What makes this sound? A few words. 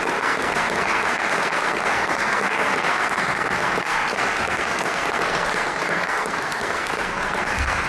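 audience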